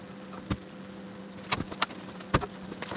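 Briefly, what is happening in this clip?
MIG welder working a seam on thin, corroded Mini bodywork in short bursts.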